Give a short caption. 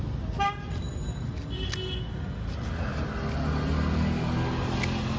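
Street traffic: a steady rumble of passing vehicles.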